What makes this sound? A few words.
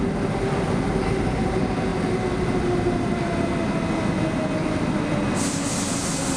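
subway train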